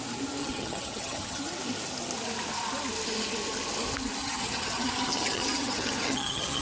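Water running steadily through small irrigation channels and fish ponds, an even rushing and trickling.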